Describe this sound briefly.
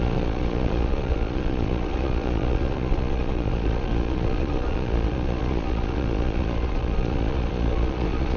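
Motorcycle running steadily at highway speed, its engine note under a heavy low rumble of wind on the helmet microphone.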